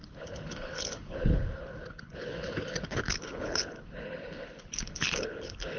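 Fishing pliers clicking and scraping against a small topwater lure's treble hooks while unhooking a largemouth bass: a handful of scattered sharp metal clicks, the loudest near the end.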